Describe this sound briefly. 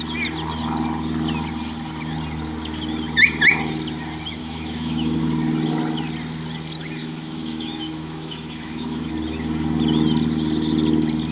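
Birds chirping in the bush.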